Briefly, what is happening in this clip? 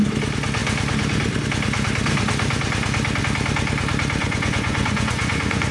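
An engine running steadily.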